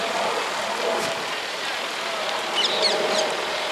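Outdoor ambience of distant people's voices murmuring, with a bird chirping a few quick descending notes about three seconds in.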